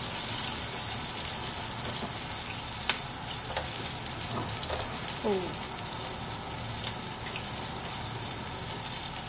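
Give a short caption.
Rib-eye steak sizzling in hot butter and olive oil in a skillet.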